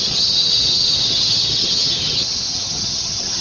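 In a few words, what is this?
cicada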